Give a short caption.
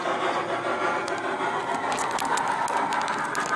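Steam locomotive sounds from a TCS WOW sound decoder in a B&O 0-10-0 model locomotive, running as a steady hiss.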